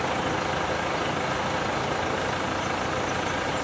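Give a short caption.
Level crossing warning bells (two electric bells on an FS88 crossing) ringing continuously and evenly while the barriers are down, signalling that a train is approaching.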